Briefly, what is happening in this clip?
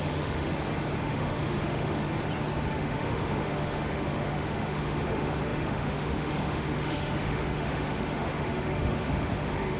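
Steady outdoor background noise with a constant low hum around a stationary electric metro train standing at an elevated station, with no clear start of motion.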